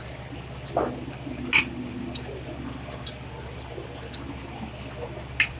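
Spoons and forks clicking and clinking against plates while eating, a scattering of irregular clicks with the sharpest about two seconds in.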